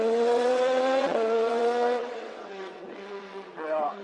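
Race car engine accelerating hard up a hill, its pitch climbing in each gear, with an upshift about a second in. Its sound fades quickly as the car pulls away into the distance.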